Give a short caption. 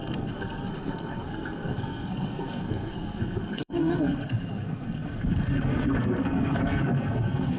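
Scuba regulator breathing heard underwater.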